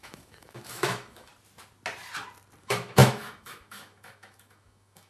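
A few knocks and clatters with a louder thud about three seconds in, from a glass dish going into a microwave and the door being shut, over a steady low hum.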